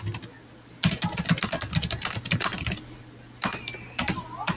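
Typing on a computer keyboard: quick runs of key clicks, broken by two short pauses.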